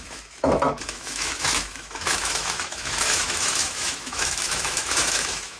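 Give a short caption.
Plastic vacuum-bagging film crinkling and rustling as it is pressed and smoothed by hand over a mould.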